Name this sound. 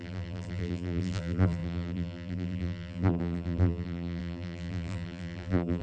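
scissors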